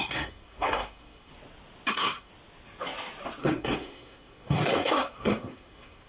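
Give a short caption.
Kitchen items being handled: a run of separate clattering knocks and clinks of dishes and utensils, with short quiet gaps between them.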